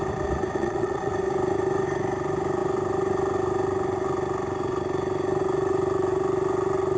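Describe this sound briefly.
Racing quad's engine heard from the rider's helmet, running at low, steady revs as it rolls along.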